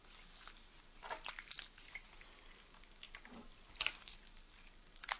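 Slime being squeezed and pulled apart by hand, giving faint sticky squishes and small wet pops, with a sharper click about three and a half seconds in and another about a second later.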